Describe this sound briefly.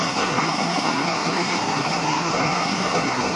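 Gas torch flame running with a constant, even rushing hiss as it heats a seized Briggs & Stratton engine's cylinder block, with penetrating oil burning off in the cylinder bore.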